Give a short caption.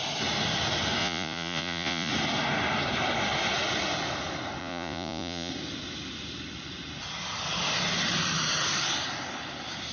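A large radio-controlled model airplane's engine running at high power with a loud, steady rushing noise as it takes off and flies away.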